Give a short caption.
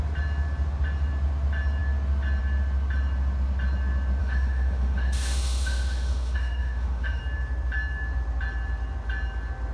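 Norfolk Southern diesel freight locomotives passing close, their engines making a steady low rumble while a bell rings at an even pace.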